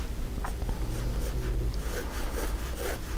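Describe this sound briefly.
A 2B graphite drawing pencil scratching faintly across sketchbook paper in long, light outline strokes, with a few soft ticks as the point lifts and touches down.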